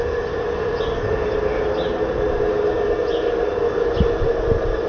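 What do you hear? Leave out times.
Garden-scale model train running along the track with a steady, even drone.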